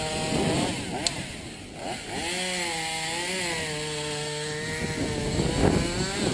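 Chainsaw running at idle, its pitch wavering gently.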